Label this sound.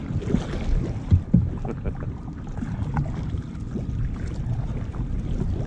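wind and water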